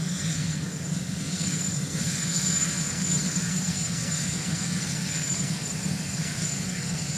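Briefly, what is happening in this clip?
Marine One, a Sikorsky VH-3 Sea King helicopter, running on the ground with its rotors turning: a steady low drone with a steady high-pitched whine above it.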